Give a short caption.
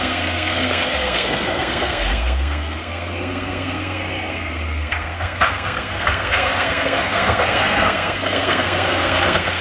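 Diesel engine of heavy earthmoving equipment working under load, its revs rising and falling, with a few sharp knocks.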